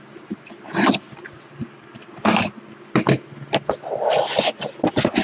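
A cardboard trading-card box being opened and handled: scattered light taps and clicks, with a short scrape about three-quarters of the way in.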